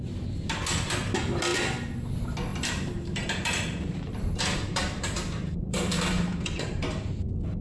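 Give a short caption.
Irregular metallic clanks, knocks and scrapes as a bandsaw's steel stand and metal table are handled during assembly.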